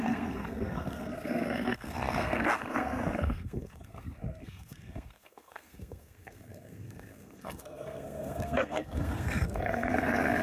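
A pack of wolves growling and snarling as they feed together on a carcass. Loud bouts at the start and again in the last few seconds, with a quieter stretch in the middle.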